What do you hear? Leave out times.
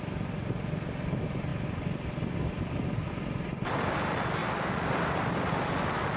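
Engine of a moving vehicle running steadily, heard under loud wind rush on the microphone.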